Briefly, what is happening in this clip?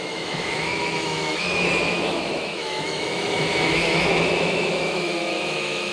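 Two Numatic Quick cordless stick vacuums, the Hetty Quick and the Henry Quick, running together on carpet.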